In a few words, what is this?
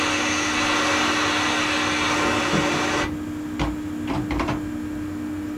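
air release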